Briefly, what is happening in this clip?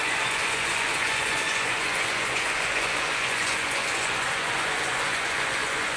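Steady rain falling, an even hiss with scattered drops.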